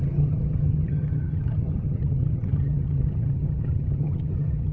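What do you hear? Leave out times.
Car driving slowly, heard from inside the cabin.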